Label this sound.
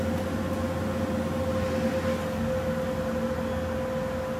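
dust collector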